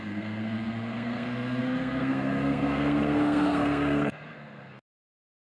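Air-cooled flat-four engine of a classic Volkswagen Beetle accelerating, its note climbing slowly and steadily. The sound cuts off suddenly a little over three and a half seconds in.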